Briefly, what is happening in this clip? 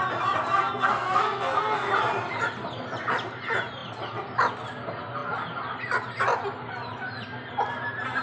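A flock of young Aseel chickens clucking and calling continuously, with crowing among the calls.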